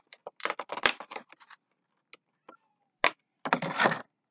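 Funko Pop box packaging being handled as the vinyl figure is pulled out: a run of crackling for the first two seconds, a few separate clicks, one sharp click, then a short burst of rustling near the end.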